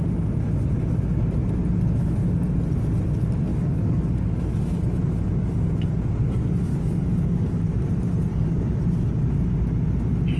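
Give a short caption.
Airliner cabin noise in flight: the steady low rumble of the engines and the airflow, with a few faint clicks over it.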